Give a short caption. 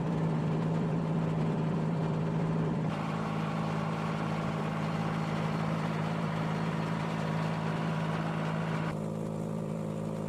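Fox Max II forage harvester running at a steady speed, its engine and chain-driven chopping gear making a constant hum.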